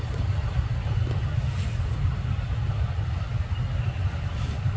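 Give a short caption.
A steady low rumble with no clear pitch, and a couple of faint clicks.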